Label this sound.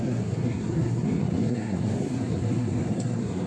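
ship horn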